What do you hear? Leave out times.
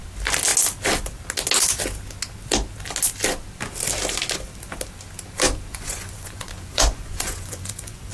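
Hands stretching, folding and pressing clear slime mixed with eyeshadow, making irregular wet pops, clicks and crackles.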